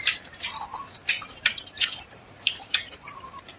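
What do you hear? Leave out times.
Close-miked mouth sounds of chewing food, with many short wet clicks and smacks.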